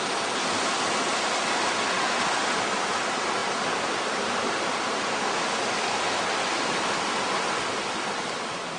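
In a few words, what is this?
river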